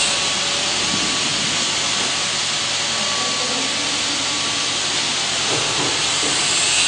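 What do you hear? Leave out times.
Steady hissing noise.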